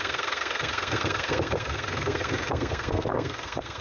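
Small off-road 4x4's engine running under load on a snowy hill climb, with a string of short, sharp revs in the second half.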